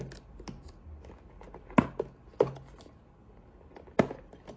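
Hard clear plastic storage box being handled, its hinged snap lids unlatched and flipped open: a run of sharp plastic clicks and knocks, the loudest about two seconds in and just after four seconds.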